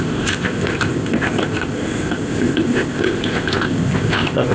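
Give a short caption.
A person biting into and chewing a burger up close, faint.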